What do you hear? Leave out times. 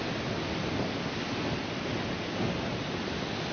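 Sandstorm wind rushing over the microphone, mixed with a steady wash of ocean surf on the beach.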